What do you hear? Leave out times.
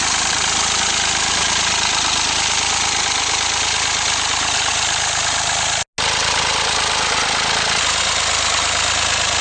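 The LifeTrac open source tractor's engine running steadily at idle while the hydraulic-drive tractor moves around.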